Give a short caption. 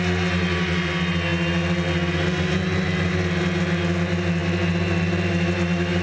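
Steady, loud hum of a DJI Phantom quadcopter's four motors and propellers in flight, heard through the camera mounted on the drone.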